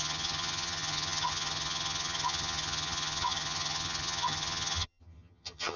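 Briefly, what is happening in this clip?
Film projector running, a fast steady mechanical clatter.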